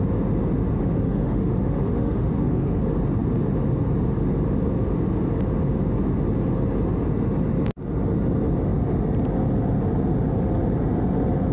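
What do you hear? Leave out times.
Steady cabin noise of a jet airliner in cruise, heard from a seat over the wing: deep, even engine and airflow noise with a faint steady hum.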